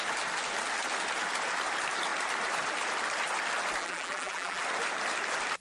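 Large audience giving a big ovation, dense steady applause that cuts out for an instant near the end.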